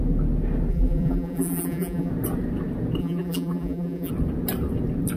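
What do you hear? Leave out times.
A person eating soup: quiet chewing with scattered small clicks, over a low steady hum.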